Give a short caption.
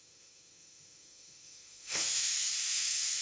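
Aluminium stovetop pressure cooker whistling.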